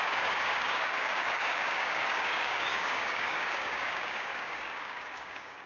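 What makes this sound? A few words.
applause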